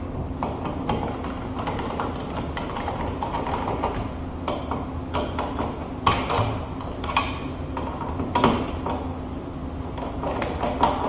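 Hand screwdriver turning the mounting screws of wall switches into a metal electrical box, with scattered short clicks and scrapes of metal on metal.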